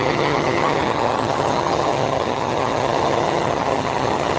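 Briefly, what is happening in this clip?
Steady rushing of churning, foaming river water, an even noise that does not change.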